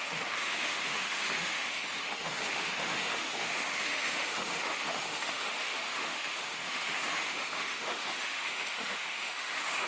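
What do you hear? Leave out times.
Mountain bikes rolling along a dirt and gravel trail: a steady crackle of tyres on loose ground, with many small rattling clicks from the bike.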